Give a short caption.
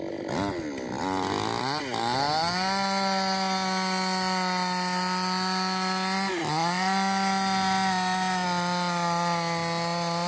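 Petrol chainsaw cutting through a coconut palm trunk at high revs.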